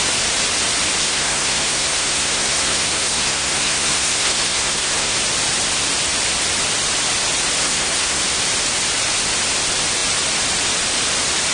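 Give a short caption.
Loud, steady static hiss like white noise, even and strongest in the highs.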